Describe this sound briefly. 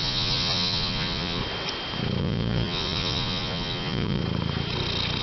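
Domestic cat purring steadily.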